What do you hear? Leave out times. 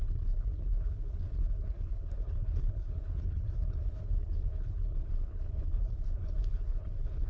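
Cabin sound of a 2018 Volvo XC90 D5, with its four-cylinder diesel engine and tyres making a steady low rumble as the car drives slowly.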